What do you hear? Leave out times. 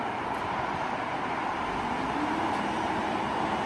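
A steady roar of road traffic.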